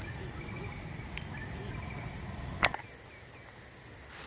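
Outdoor ambience with a steady high insect whine, a low rumble and faint high chirps. A sharp click about two and a half seconds in cuts the rumble away.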